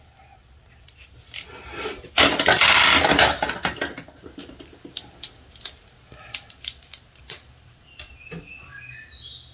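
Makeup items being handled: a burst of scraping, rasping noise about two seconds in, then scattered light clicks and taps.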